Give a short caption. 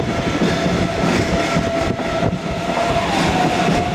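Passenger train running over the tracks, heard at an open carriage window: a steady rumble with the clatter of the wheels over rail joints and points.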